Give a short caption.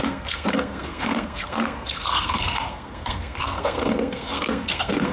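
Hard clear ice being chewed.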